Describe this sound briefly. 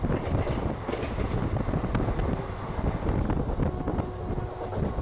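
Sleeper-class coach of an express passenger train running at speed, heard from its open door: a steady rumble of wheels on rail with a rapid, irregular clatter of wheel knocks.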